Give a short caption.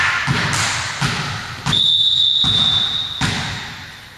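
A volleyball bounced a few times on the hard gym floor, each bounce a dull thump.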